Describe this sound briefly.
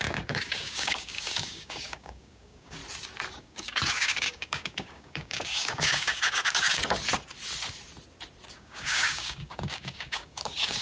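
Thick pages of a hardcover photobook being turned and handled: a run of short, irregular papery rustles and swishes, with no speech.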